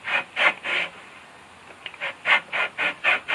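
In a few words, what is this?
hide staking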